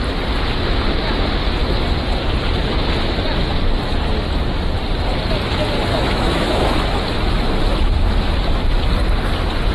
Water Acoustic, Consumers slope block
福建省 (Fujian), Mainland - Taiwan Border